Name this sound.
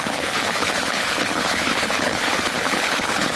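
rain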